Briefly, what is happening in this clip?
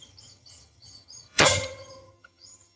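A steady high chorus of insects.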